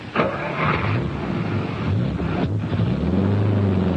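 A car engine running as the car pulls away, its hum rising in pitch and growing a little louder in the second half.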